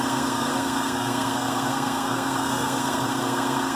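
Steady electric fan hum behind a filter grille: a constant low drone with even hiss.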